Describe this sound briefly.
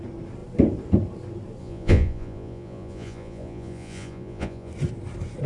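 Sharp knocks and clatter of objects being handled and set down on a kitchen counter.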